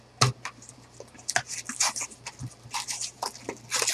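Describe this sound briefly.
Handling of foil-wrapped trading-card packs and a cardboard hobby box: the wrappers crinkle and rustle and the cardboard scrapes and taps on the table in short, irregular crackles and clicks, louder in a few clusters as the box is opened and the packs are taken out.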